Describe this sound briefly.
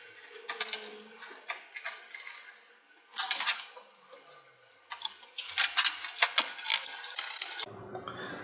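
Irregular clicks, taps and short scrapes of hand work inside an opened laptop, a small screwdriver turning the CPU heatsink screws and parts being set down.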